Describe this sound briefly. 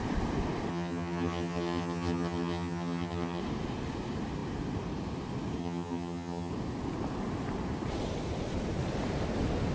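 Steady rush of sea surf breaking on a sandy beach, with wind rumbling on the microphone.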